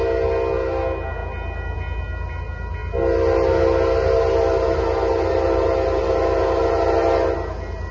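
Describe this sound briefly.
Air horn of an approaching diesel freight locomotive, CP 8757, sounding two long blasts.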